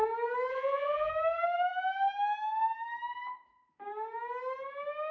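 Wheelock fire alarm speaker strobes sounding a slow whoop evacuation tone: a rising sweep lasting about three and a half seconds, a brief break, then a second sweep starting about four seconds in.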